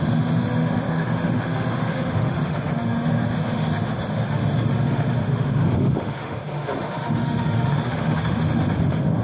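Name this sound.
diesel engine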